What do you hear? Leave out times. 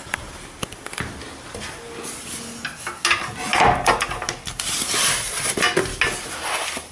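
Steel legs of a folding mitre saw stand being handled and unfolded: a run of small clicks and rattles, with a few louder metallic clanks that ring briefly as the legs snap into place.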